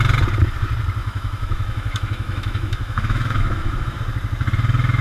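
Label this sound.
ATV engine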